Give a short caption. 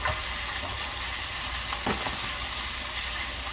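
Beef steaks and vegetables sizzling in a grill pan: a steady hiss with scattered pops and crackles.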